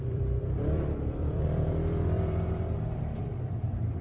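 Side-by-side utility vehicle's engine running on the move, heard from inside the open cab. About a second in, a whine rises in pitch as the vehicle speeds up, then holds before easing off near the end.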